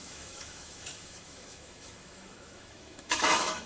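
Low steady hiss of potato sticks frying in oil, then, about three seconds in, a short loud clatter as a wire spider strainer of fries is tipped onto a steel plate.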